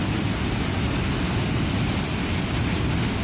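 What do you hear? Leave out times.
Sol Duc Falls in heavy flow: water plunging into a narrow rock gorge, making a deep, steady, unbroken rush.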